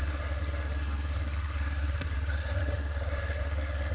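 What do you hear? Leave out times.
Truck engine running steadily with a deep rumble.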